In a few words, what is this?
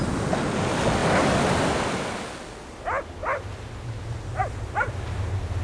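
ocean waves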